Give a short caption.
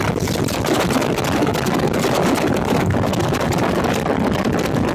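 Heavy wind rushing over the microphone of a cruiser motorcycle at highway speed, in uneven gusts, with the motorcycle's engine running underneath.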